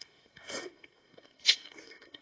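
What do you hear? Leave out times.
Close-miked mouth eating braised fish: biting, chewing and sucking the flesh off the bony, finned pieces. Many short wet clicks from the mouth, with a few louder bites.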